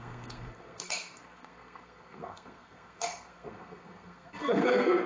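Two sharp cracks of crab shell being broken apart by hand, with fainter clicks of shell handling between. A short burst of voice comes near the end.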